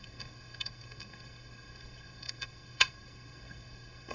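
Plastic Lego bricks of a handheld model jet clicking and rattling lightly as it is lifted and turned over in the hand, with one sharp click about three seconds in and a brief rustle near the end, over a steady low hum.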